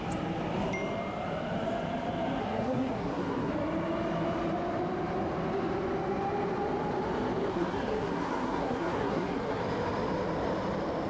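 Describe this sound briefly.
MTR Kwun Tong Line electric train departing an underground platform. Its traction motors whine in several tones that rise slowly in pitch as it accelerates away into the tunnel, over the steady rumble of the wheels.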